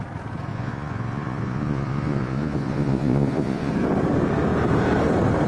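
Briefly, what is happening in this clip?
Yamaha R15 V3 motorcycle under way on the road, its single-cylinder engine running amid wind rushing over the microphone.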